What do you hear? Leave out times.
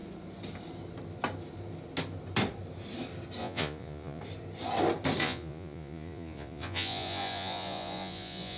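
Plastic seat and lid of a train restroom toilet being handled: repeated clacks and knocks as they are lowered and raised, with a couple of short squeaks and bursts of hiss. A steady low hum from the running railcar lies under it all.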